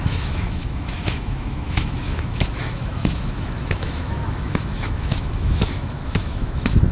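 A shovel striking and scraping dirt in a series of sharp knocks, about one or two a second, as loose soil is shovelled back into a small hole and tamped down.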